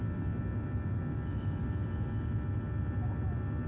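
Cabin noise of a Boeing 737-800 in flight, heard from a window seat over the wing: its CFM56-7B turbofan engines and the airflow make a steady low rumble, with several steady whining tones above it.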